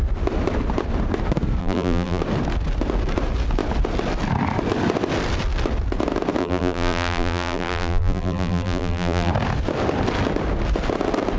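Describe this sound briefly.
Fireworks display: aerial shells bursting one after another in a dense, unbroken barrage of booms and bangs.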